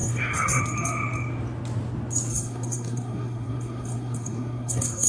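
A house cat gives one meow lasting a bit over a second, starting about a third of a second in, during play with a wand toy. Light metallic jingling comes and goes, loudest near the end, over a steady low hum.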